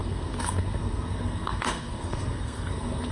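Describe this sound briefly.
Black plastic crossbar foot and aluminium bar being handled and fitted by hand.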